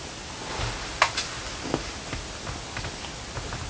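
Someone rummaging through things: faint rustling and handling noise with a scatter of light clicks and taps, the sharpest a little over a second in.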